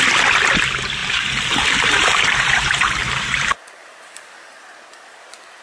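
Water pouring and splashing off a rain-soaked bivvy bag into a puddle on the ground. It cuts off suddenly about three and a half seconds in, leaving a faint quiet background.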